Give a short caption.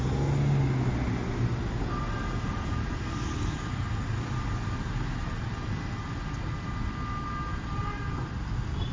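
Busy city boulevard traffic heard from above: a steady rush of car and bus engines and tyres passing below.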